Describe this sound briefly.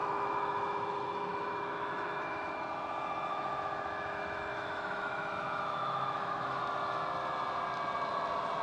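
Digitally reproduced Class 66 diesel locomotive engine (EMD two-stroke V12) running, played by the model's ESU LokSound decoder through its small speaker: a steady engine drone with a whine that slowly shifts in pitch.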